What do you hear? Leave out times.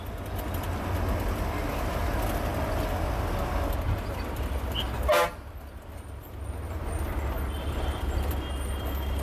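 Moving city bus heard from inside: a steady low engine drone.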